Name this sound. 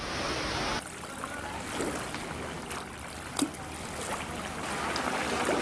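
floodwater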